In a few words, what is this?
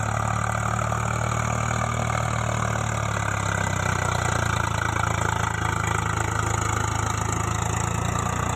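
tractor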